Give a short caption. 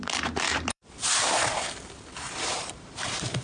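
Hands squeezing and pressing slime in a bowl, making sticky clicks and little air pops.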